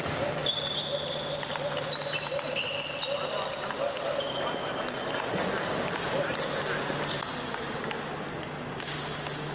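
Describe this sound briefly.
Table tennis ball clicking off rackets and the table in quick exchanges, with more clicks from play at other tables in a large, echoing sports hall. Voices in the hall and a steady low hum run underneath.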